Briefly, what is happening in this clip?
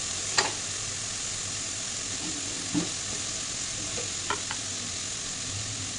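Sliced beans, carrots and green peas frying in oil in a metal kadai: a steady sizzle, stirred with a wooden spatula, with a few sharp knocks.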